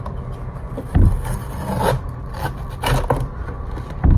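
A thin fillet tool scraping and rasping as it is worked between the Velcro layers under a plastic Fishbones concave pad on a Onewheel footpad, with a few sharp knocks, the loudest about a second in and again near the end.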